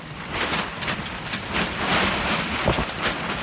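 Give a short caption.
Strong wind buffeting a tent, the fabric flapping and snapping in gusts over a steady wind rumble on the microphone.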